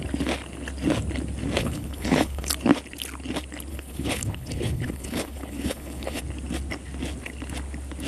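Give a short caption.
Close-miked chewing and crunching of a mouthful of curry-soaked rice eaten by hand, with wet mouth clicks, over a steady low hum.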